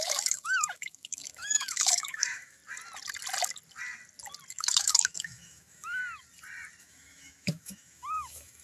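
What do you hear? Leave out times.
Newborn kitten giving repeated short, high mews that rise and fall, about a dozen in all, while it is washed in a basin of water, with splashing and dripping water in between.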